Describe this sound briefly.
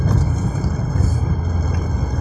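Car driving on a rough dirt road, heard from inside the cabin: a steady low rumble of engine and tyres.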